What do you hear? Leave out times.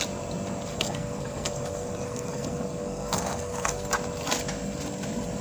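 Hands handling and tearing lettuce leaves at a sink, with a bowl of water.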